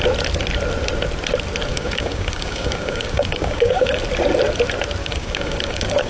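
Underwater reef ambience picked up by a submerged camera: water movement with scattered sharp clicks and crackles over a low rumble and a faint steady hum.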